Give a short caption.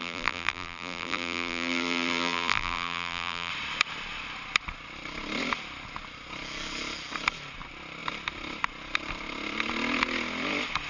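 Dirt bike engine heard on board. It revs up in repeated rising sweeps and drops back as the rider accelerates and shifts along the trail, with frequent knocks and rattles from the rough ground.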